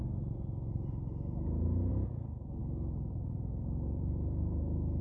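100cc single-cylinder motorcycle engine pulling away with the revs climbing, dropping suddenly about two seconds in as it changes gear, then climbing again.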